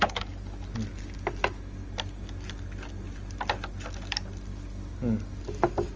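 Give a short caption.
Clear plastic packaging being handled: scattered crinkles, clicks and rustles of a plastic blister tray and plastic bags.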